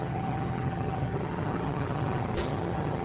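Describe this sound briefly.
Boeing 717's auxiliary power unit running in the tail.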